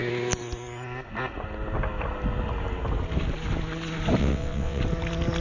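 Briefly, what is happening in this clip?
Dirt bike engine held at high revs while riding through shallow water.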